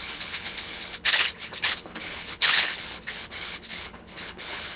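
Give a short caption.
Aerosol can of DuraBlue two-part gun coating spraying in short hissing bursts, many in a row, as a heavy wet final coat goes on.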